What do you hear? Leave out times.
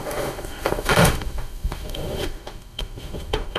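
Handling noise: a few sharp clicks and light knocks as a bare circuit board and its wire bundle are moved about on a desk.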